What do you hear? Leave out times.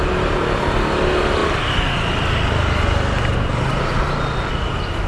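City street traffic.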